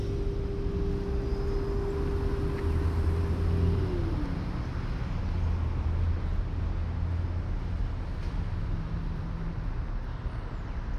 vancouver, granville street corner davie street, traffic
traffic downtown in the early afternoon
soundmap international
social ambiences/ listen to the people - in & outdoor nearfield recordings